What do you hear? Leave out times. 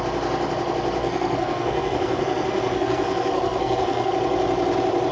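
Motor of a spray-painting rig running steadily.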